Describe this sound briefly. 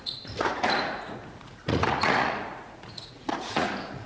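Squash rally.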